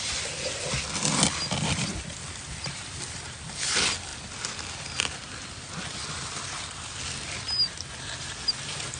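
Scattered scraping and rustling on sandy soil as elongated tortoises shuffle into a burrow, with one louder scuff about three and a half seconds in. A few faint, short high chirps sound near the start and twice near the end.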